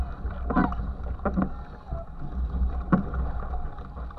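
Racing canoe under way: paddle strokes splash into the water about once a second over the steady rush of water churning at the stern and a low rumble.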